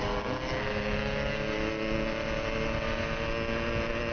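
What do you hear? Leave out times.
Two-stroke Yamaha motorcycle engine running on the road, heard from the rider's own bike over some wind on the microphone.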